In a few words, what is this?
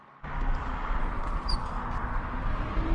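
background noise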